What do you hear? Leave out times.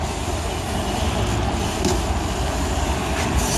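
Steady low outdoor rumble.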